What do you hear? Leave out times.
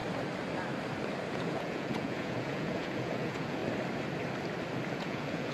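Steady rushing of a flowing stream, with a few faint clicks over it.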